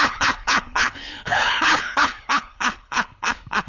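A person laughing hard in quick, even bursts of about four a second, with a longer wavering laugh in the middle.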